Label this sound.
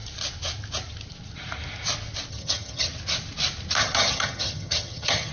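vegetable peeler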